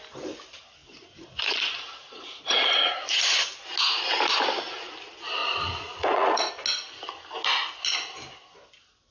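Dishes and cutlery clinking and knocking in a kitchen: a fork on a plate and crockery being handled at a counter, in a string of separate clinks and knocks.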